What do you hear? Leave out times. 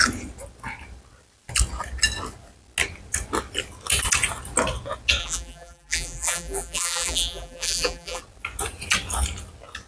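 Close-up chewing and crunching of mala-spiced shrimp and corn on the cob.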